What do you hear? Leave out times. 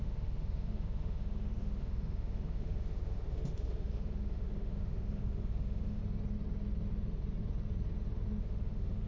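Isuzu 4HK1 four-cylinder diesel engine idling steadily.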